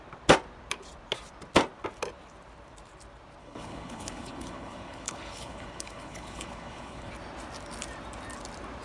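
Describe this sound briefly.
Chef's knife striking a thick wooden cutting board as pork and garlic are cut.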